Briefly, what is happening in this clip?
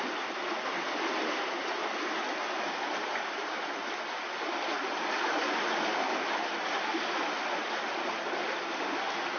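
Steady, even rushing noise like running water, with no distinct events.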